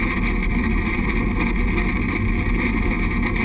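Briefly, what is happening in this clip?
Steam locomotive getting under way and running along the track.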